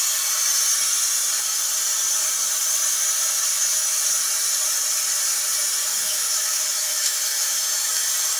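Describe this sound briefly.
Water running steadily from a bathroom sink mixer tap into the basin as hands are rinsed under the stream.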